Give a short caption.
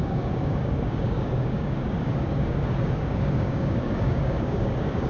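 Steady rush of air around an SZD-30 Pirat glider in flight, heard inside its cockpit, a constant deep noise with a faint hum underneath.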